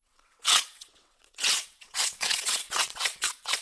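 Mouthful of blue rolled tortilla chips (Takis Blue Heat) being bitten and chewed. Two loud crunches come about a second apart, then quick, steady crunching chews fill the rest.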